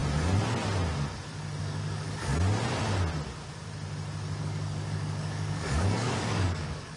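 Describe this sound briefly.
1971 Ford F100's 302 V8 with its two-barrel carburetor idling steadily, the throttle blipped several times so the revs rise and fall quickly.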